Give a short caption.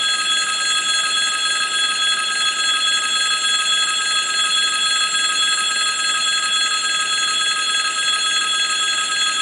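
Electric bell of a railway level-crossing signal ringing continuously at an even level, the warning that a train is approaching.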